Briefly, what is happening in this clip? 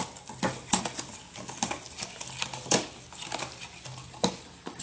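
Metal spoon stirring caustic soda into a little water in a plastic tub, making irregular light clicks and scrapes against the tub's sides as the soda is dissolved.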